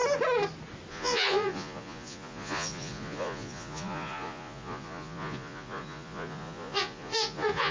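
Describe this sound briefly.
Squeaker inside a plush snake toy squeaking in quick runs of short wavering squeaks as two springer spaniel puppies tug and chew on it.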